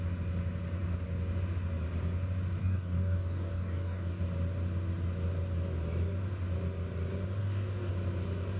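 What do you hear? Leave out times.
Large diesel farm tractors (Fendt Vario and a Challenger MT 765 tracked tractor) running steadily under load as they pull earth scrapers and a levelling box through loose soil: a deep, even engine drone.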